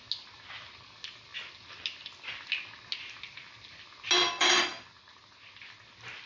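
Chickpea-batter-coated boiled egg frying in shallow oil, the oil crackling with scattered small pops. About four and a half seconds in, two loud metallic clatters come in quick succession.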